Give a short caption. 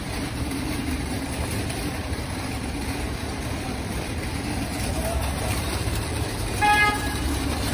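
Street traffic: a steady low rumble of vehicles.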